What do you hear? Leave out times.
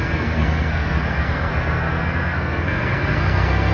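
Low, steady diesel rumble of the departing freight's locomotives, among them a GP38-2 with heavy exhaust, with road cars driving over the grade crossing.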